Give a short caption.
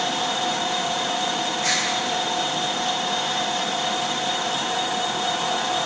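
Metal lathe turning a large metal workpiece while the cutting tool takes a cut, chips coming off: a steady machine noise with a constant mid hum and a high whine.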